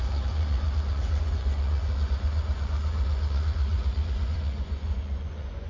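Freight train of covered hopper cars rolling past close by, a steady deep rumble of wheels on rail that eases off as the last cars go by and cuts off suddenly just before the end.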